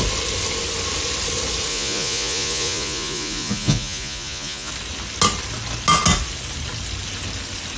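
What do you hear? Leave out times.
Squirrel pieces sizzling as they fry in hot oil in an aluminium can cooker, with a wooden spoon stirring and tapping in the pot.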